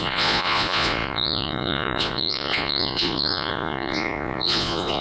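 Small birds chirping repeatedly in short high calls. Over them come a few sharp crunches as crisp deep-fried quail is bitten and chewed.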